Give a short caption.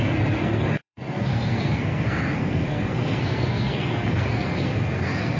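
Steady outdoor background noise with a low rumble and a few faint bird calls.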